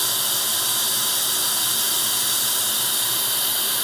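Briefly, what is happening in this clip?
Dental suction tip running in the patient's mouth: a steady hiss of suction.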